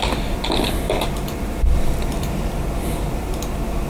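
Keystrokes on a computer keyboard, a short run of taps in the first second or so as a password is typed. A single dull, louder thump follows a little under two seconds in.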